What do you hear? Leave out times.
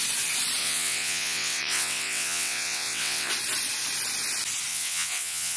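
Garden hose nozzle jetting water down the fins of an outdoor air-conditioner condenser coil: a steady hiss of spray on the metal fins, rinsing grass clippings and dirt out of the clogged coil.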